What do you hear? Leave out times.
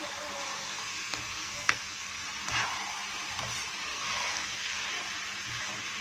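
Apple halwa sizzling as it roasts in ghee in a kadhai, stirred with a slotted metal spoon. A steady frying hiss runs under a few sharp clicks and scrapes of the spoon against the pan.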